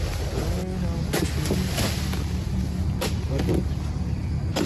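Steel chisel blade on a long harvesting pole (dodos) chopping into oil palm frond bases and fruit-bunch stalks: three sharp strikes, spaced about one and a half to two seconds apart.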